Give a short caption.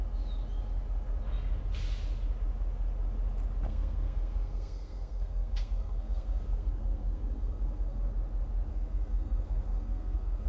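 Diesel locomotive of a CSX freight train running with a loud low rumble.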